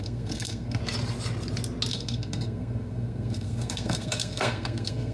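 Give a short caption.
A metal measuring spoon scraping and tapping against a can of baking powder as it is scooped and levelled: a scatter of short dry scrapes and clicks.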